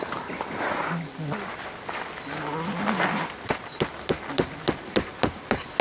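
A metal tent stake being hammered into the ground: about eight quick, sharp strikes with a high metallic ring, roughly three a second, in the second half.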